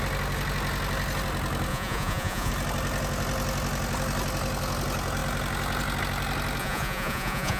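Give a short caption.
Komatsu D20P bulldozer's diesel engine running steadily.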